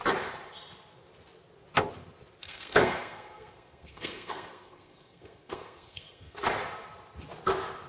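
Squash rally on a glass court: the ball is struck by rackets and smacks off the walls in sharp hits about once a second, each with a short echo. A few brief shoe squeaks on the court floor come between the hits.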